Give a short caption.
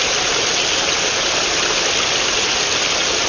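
A small forest creek running steadily over and around a jam of fallen logs: an even, continuous burble of flowing water.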